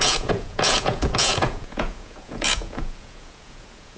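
Socket ratchet wrench clicking in short strokes as it tightens the bolt that holds a motorcycle seat's passenger grab loop. The strokes are quick and strong for the first couple of seconds, with one more near three seconds, then it goes quiet.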